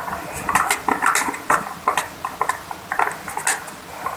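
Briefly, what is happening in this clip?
Small dog lapping and licking apple juice from a carton held to its mouth: faint, irregular wet clicks of the tongue, coming in small clusters.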